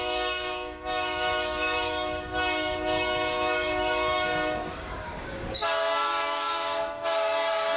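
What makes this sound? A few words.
train horn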